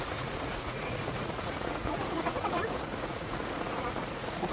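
Steady rain falling on a tarpaulin awning, an even hiss with no let-up.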